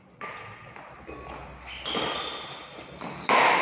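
Badminton racquets striking a shuttlecock in a doubles rally: three sharp hits about a second and a half apart, the last and loudest near the end, each ringing on in the echo of a large metal-roofed hall.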